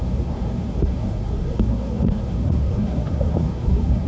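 Steady low hum and rumble from an old analogue recording, with three sharp clicks close together around the middle; the second click is the loudest.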